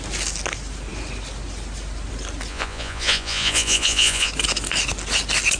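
Mascara wand scraping and clicking against its plastic tube as it is pulled out and worked back in; the tube is empty. The sounds are quiet: a brief scratch near the start, then a denser run of sharp clicks and scraping in the second half.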